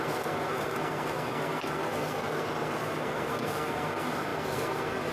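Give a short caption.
Light taps on a ceramic plate, about three of them, as starch-coated fried tofu pieces are handled and set down, over a steady background hum.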